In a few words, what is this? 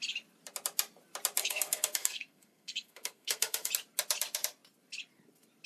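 power tool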